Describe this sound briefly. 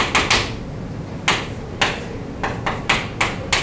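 Chalk writing on a blackboard.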